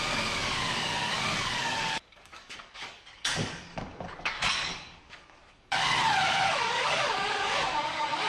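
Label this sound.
cordless drill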